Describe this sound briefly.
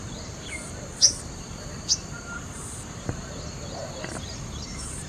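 Small birds giving short, high chirps and brief trills, scattered and irregular, over a steady high hiss of background noise.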